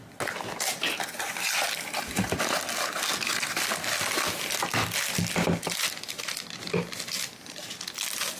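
Crinkling and rustling of blind-box packaging handled by hand: a cardboard box and a shiny black pouch, the pouch cut open with scissors near the end, in many irregular crackles.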